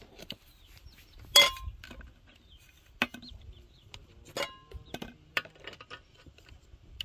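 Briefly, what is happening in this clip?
Scattered sharp clinks and knocks at irregular intervals, with short bird calls between them.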